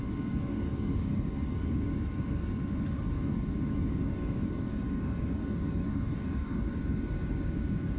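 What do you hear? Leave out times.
Jet airliner's turbofan engines at climb thrust just after takeoff, heard inside the cabin: a steady low rumble with a steady whine from the engines riding over it.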